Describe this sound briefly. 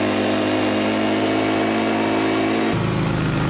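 Engine of a Scag V-Ride stand-on commercial mower running steadily while mowing, its pitch wavering slightly.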